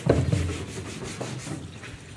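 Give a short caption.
Tap water running into a stainless-steel sink while a large knife scrapes along a big fish, with repeated short scrapes and knocks over the water.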